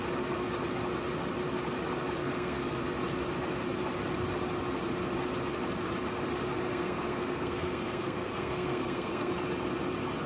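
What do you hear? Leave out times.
Truck-mounted borewell drilling rig's engine running steadily with a constant hum.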